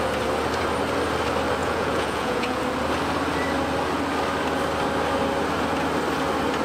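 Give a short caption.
Liebherr PR 776 crawler bulldozer's diesel engine running steadily under load as it pushes rock and fill, with the rumble of the machine working.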